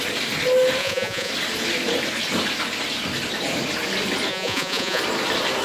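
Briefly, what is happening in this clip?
Food sizzling in hot oil in a frying pan as it is stirred with a spatula, a steady crackling hiss.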